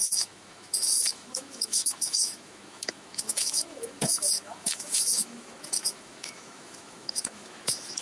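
Irregular string of brief scratchy rustles and sharp clicks, handling noise from someone working at a desk.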